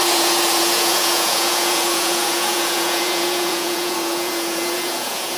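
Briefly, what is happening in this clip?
Water-damage drying equipment, mainly carpet air movers, running to dry a flooded floor: a steady rush of blown air with one constant hum, slowly getting a little quieter.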